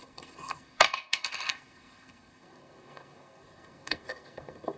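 A plastic jar lid drops onto a wooden tabletop about half a second in and rattles briefly as it settles, like a dropped coin spinning down. Near the end, a few sharp clicks as the plastic flip-top cap of a squeeze bottle of jelly is snapped open.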